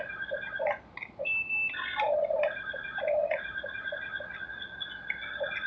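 Small electric motors of a toy RC excavator whining in stop-and-start runs, with light ticking from its plastic gearing.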